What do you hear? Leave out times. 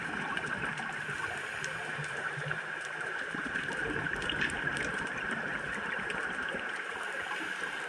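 Scuba diver's breathing through a regulator, heard underwater.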